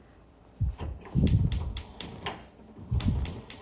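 Gas stove's electric spark igniter clicking rapidly, about four or five clicks a second, in two runs as the burner knob is turned and held, with a low rumble beneath the clicks.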